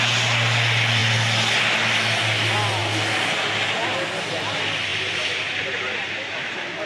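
Airbus A400M's four Europrop TP400 turboprops at takeoff power: a loud steady drone with a deep propeller hum under a broad rushing noise. The deep hum dies away about halfway through and the rush slowly fades as the aircraft draws away.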